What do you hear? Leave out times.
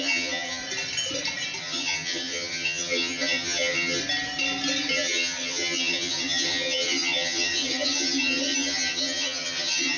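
Many cowbells on a grazing herd of cattle clanking and jangling continuously, with bells of several pitches overlapping.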